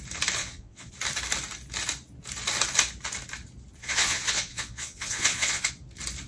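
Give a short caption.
X-Man Tornado V3 magnetic 3x3 speedcube being turned fast during a speedsolve: quick runs of rasping plastic clicks from the turning layers, broken by short pauses.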